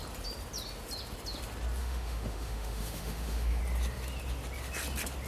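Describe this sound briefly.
Polish hound puppies scuffling and tugging at a hide lure on a rope: scattered light knocks and scrabbling of paws.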